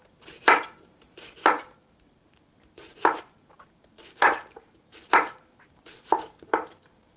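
Chef's knife slicing a peeled cucumber on a wooden cutting board: about eight separate cuts, each a sharp knock of the blade on the board, roughly one a second.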